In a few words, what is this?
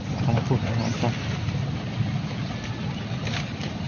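hum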